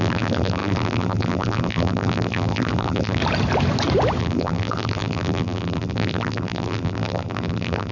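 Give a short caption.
Churning seawater splashing and sloshing, full of small sharp splashes.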